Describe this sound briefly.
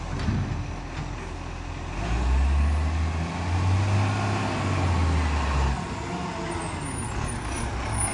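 Diesel side-loader garbage truck approaching and pulling up at the kerb, its engine running steadily with brief air-brake hisses.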